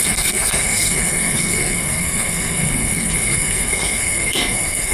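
Wire whisk stirring thick, flour-thickened chicken soup in a stainless steel pot: faint wet stirring over a steady hiss, a few soft taps in the first second, and one sharp clink of the whisk against the pot about four and a half seconds in.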